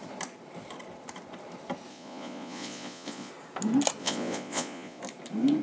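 Shipping tape being peeled off a 3D printer's print head: scattered small clicks and crackles of tape and plastic, with a sharper click near the end.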